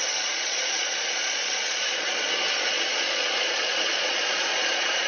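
Shower running: a steady, even hiss of spraying water.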